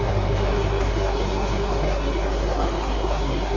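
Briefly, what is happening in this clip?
Diesel engine of a JCB 3DX backhoe loader running under load as it works its front bucket full of brick rubble.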